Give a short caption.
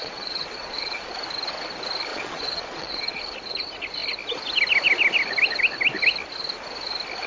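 Crickets chirping in a continuous, high, rapidly pulsing note. Short rattling trills from another animal break in several times and stand out above it.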